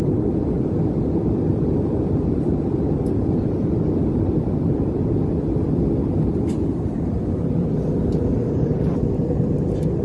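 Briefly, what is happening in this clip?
Steady cabin noise inside an Airbus A320 airliner.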